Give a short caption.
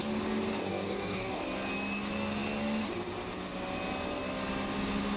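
Porsche 911 GT3 Cup flat-six racing engine heard from inside the cockpit, accelerating hard through the gears, its pitch climbing and dropping back at each upshift.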